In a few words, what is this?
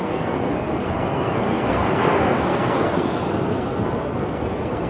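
ocean waves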